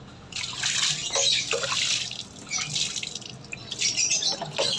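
Water poured from a plastic dipper splashing over a scooter's front disc-brake caliper, rinsing off soap. It comes in two pours, the first about half a second in and the second about four seconds in.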